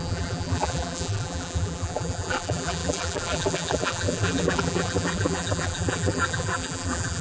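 Bee smoker's bellows pumped over and over, a quick irregular run of short breathy puffs starting a couple of seconds in. A single sharp click comes about a second in.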